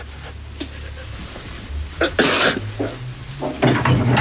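A grieving man sobbing: a loud, sharp gasping breath a little past halfway, then a crying voice near the end.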